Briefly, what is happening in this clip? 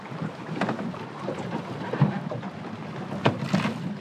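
Irregular knocks and clunks of gear being handled in a small fishing boat on the water, over a steady rushing background.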